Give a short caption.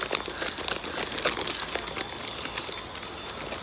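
Footsteps on a dirt forest trail with rustling and knocks from a handheld camera while walking, and insects calling in a few steady high tones behind.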